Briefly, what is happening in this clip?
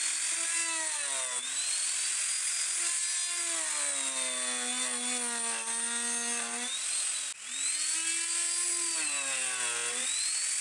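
Electric router cutting wood.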